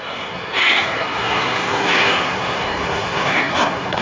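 A person's breathing close to the microphone, a few soft puffs over a steady rush of outdoor noise, with a short click near the end.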